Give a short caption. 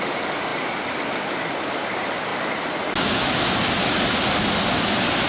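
Steady rush of flowing water.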